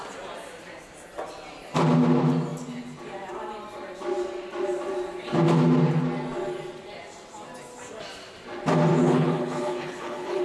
Falmouth University, Penryn Campus, Treliever Road, Penryn, Cornwall, UK - Taiko Demonstration
There was a man demonstrating Taiko drumming in the Performance Centre (Falmouth University). Recorded from 2 floors down through the building.